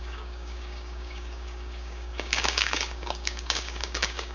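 Plastic sweet packet crinkling in the hands, a patter of short crackles starting about halfway through after a quiet stretch.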